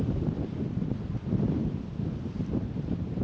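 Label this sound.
wind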